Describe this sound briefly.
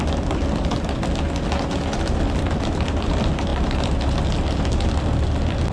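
A boat engine running steadily under a wash of wind and water noise, with a strong low rumble.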